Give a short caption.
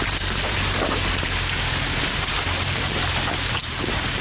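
Steady rain with many individual drops ticking close by, over a low rumble of wind.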